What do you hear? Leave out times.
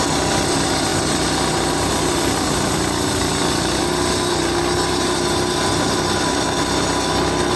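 Diesel-powered walk-behind concrete saw running steadily while its blade cuts through a concrete slab, a loud even engine hum mixed with the grinding hiss of the cut.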